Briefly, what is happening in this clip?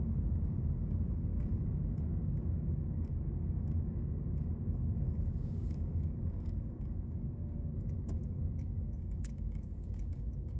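Steady low rumble of a car driving, engine and tyre road noise heard from inside the cabin.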